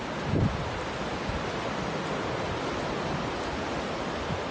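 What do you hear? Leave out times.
Small surf breaking and washing up a sandy beach, a steady hiss of waves.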